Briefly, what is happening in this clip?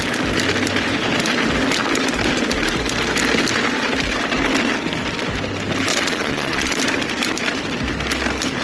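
Mountain bike riding over a rough, loose dirt trail: a steady crunch of tyres on gravel, with many sharp rattles and knocks from the bike as it hits bumps.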